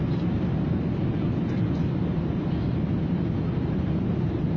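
Steady, deep cabin noise of an airliner in flight: an even drone of engines and rushing air.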